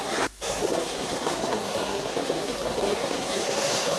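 Low room noise with faint shuffling footsteps on a wooden studio floor; the sound cuts out for an instant about half a second in.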